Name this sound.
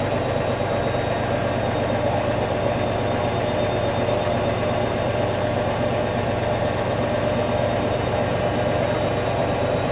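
washing machine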